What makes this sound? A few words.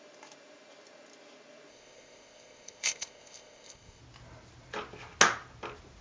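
plastic parts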